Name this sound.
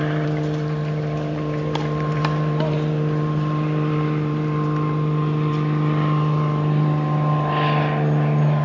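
airplane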